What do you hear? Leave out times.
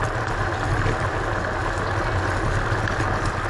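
Steady ride noise from an electric kick scooter on the move, picked up by an action camera: wind and road rumble, with a few short knocks from bumps.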